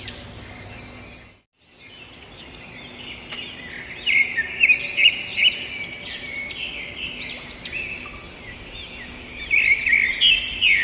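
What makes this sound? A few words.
bird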